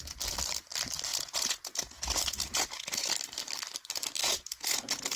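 Foil wrapper of a MetaZoo Wilderness booster pack crinkling and tearing as it is ripped open by hand, a dense run of sharp crackles with louder crinkles about two and a half and four seconds in.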